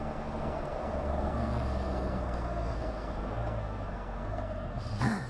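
Can-Am Spyder RT Limited's three-cylinder engine running steadily under way, with road noise. A short voice sound comes near the end.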